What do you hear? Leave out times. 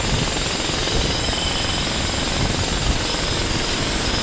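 Ryu RDH 50 electric demolition hammer running continuously, its chisel bit hammering into a concrete floor slab. A steady high whine rides over the hammering.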